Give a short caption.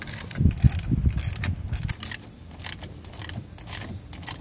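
A ratchet wrench turning a bolt on a tractor's rear hydraulic remote valve block. Scattered light metal clicks.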